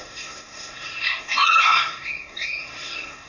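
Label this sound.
puppy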